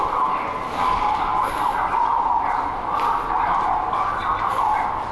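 Echoing background din of a large underground station concourse: an indistinct, steady midrange hum of distant activity that eases off slightly near the end.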